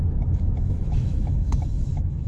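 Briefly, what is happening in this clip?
Steady low road and wind rumble inside a moving car's cabin with the sunroof open, with a few light clicks.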